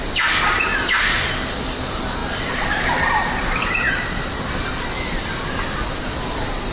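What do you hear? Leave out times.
Birds calling outdoors: a high chatter.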